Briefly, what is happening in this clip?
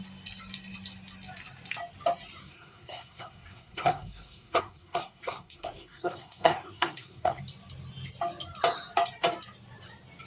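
Whole cumin seeds and dried red chillies crackling in hot oil in a nonstick kadai, with a spatula stirring and scraping against the pan.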